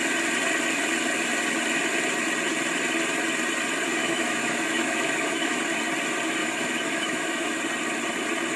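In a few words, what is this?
fidget spinner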